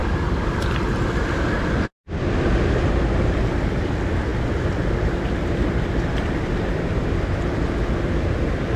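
Fast shallow creek water rushing steadily over rocks in a riffle. The sound drops out for a split second about two seconds in.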